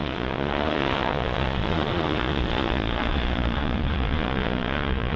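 Airbus A380-800 lifting off and climbing out at take-off thrust: the four jet engines make a loud, steady rumbling noise.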